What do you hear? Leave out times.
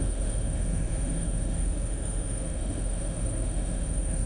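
Steady, loud engine and rotor drone of a helicopter in flight, heard from inside the cabin, with a constant high whine over a low rumble.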